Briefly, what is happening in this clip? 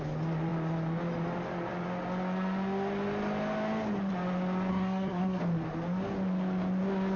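Peugeot 206 RC's 2.0-litre four-cylinder engine driven hard, heard from inside the cabin. The revs climb and drop again and again with gear changes and lifts for the corners.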